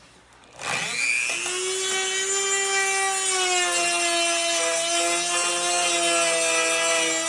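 Dremel rotary tool switched on about half a second in, spinning up quickly to a steady high whine as it sands the wooden chair legs; the pitch dips slightly about three and a half seconds in.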